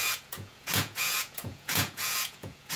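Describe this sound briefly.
Corded electric staple gun firing staples through wire mesh into a pine frame.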